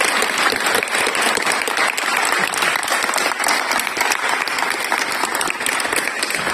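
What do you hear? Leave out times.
Audience applauding steadily, a dense continuous patter of many hands clapping.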